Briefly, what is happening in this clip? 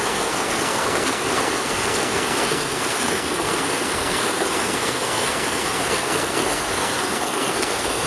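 Monsoon-swollen, muddy river in flood, rushing and churning against a stone embankment: a steady, loud noise of turbulent water.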